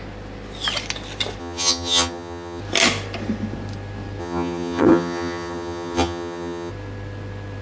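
Printmaking tools and ink being handled on a work surface: scattered light clicks and taps, with two sharper knocks about three and five seconds in, over a faint steady hum.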